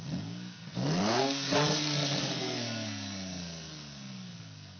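2006 Nissan 350Z's 3.5-litre V6 breathing through a Godspeed true-dual cat-back exhaust, revved from idle twice in quick succession, the second rev higher and loudest, then dropping slowly back toward idle.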